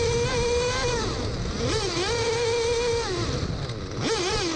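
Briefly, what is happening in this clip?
High-pitched whine of a Tekno NB48 2.0 1/8-scale nitro buggy's small two-stroke glow engine, revving up and dropping off again and again as the throttle is opened and closed, heard from a camera mounted on the car.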